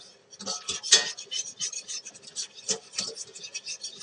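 A utensil scraping and clicking against the inside of a stainless steel saucepan in quick, irregular strokes, stirring an oil-and-flour roux.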